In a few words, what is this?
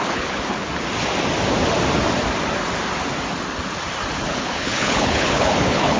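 ocean surf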